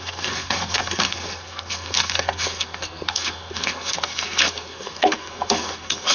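Drawknife peeling bark off a round log: short, irregular scraping strokes of the blade along the wood, with one longer, louder stroke near the end.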